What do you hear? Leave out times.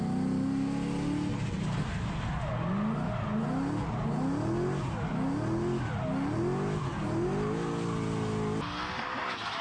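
Supercharged V8 of a 900 bhp Ford Mustang drift car revving hard in repeated rising pulls as it drifts.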